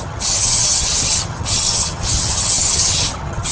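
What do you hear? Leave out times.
Aerosol can of 3M Super 77 spray adhesive hissing as it sprays foam pads, in about five bursts with short breaks between them.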